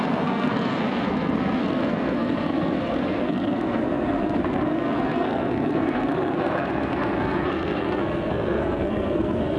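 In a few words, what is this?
jet aircraft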